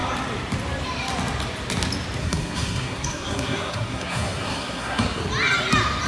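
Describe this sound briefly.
Basketball bouncing repeatedly on a hardwood gym floor, heard in a large indoor hall, with children's voices calling out.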